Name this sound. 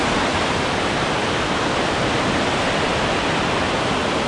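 river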